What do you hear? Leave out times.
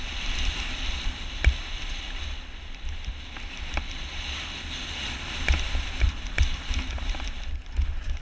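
Mountain bike riding fast down a loose, rocky dirt trail: tyres crunching and hissing over gravel, wind rumble on the microphone, and frequent sharp knocks and rattles as the bike hits rocks.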